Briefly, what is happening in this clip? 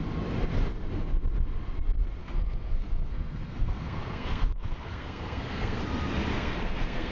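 Twin-engine jet airliner climbing away at takeoff thrust: a loud, steady jet-engine roar with a heavy low rumble.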